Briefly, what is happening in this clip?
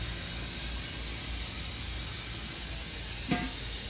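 Steady loud hiss of air, easing slowly.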